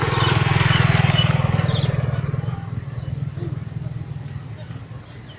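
A motor vehicle passing, its engine hum and noise swelling to a peak about a second in and fading away by the middle. A few short, high bird chirps sound faintly over it.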